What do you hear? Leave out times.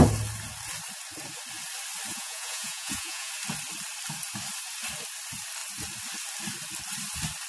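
Sliced onions sizzling in hot oil in a frying pan, stirred with a spatula.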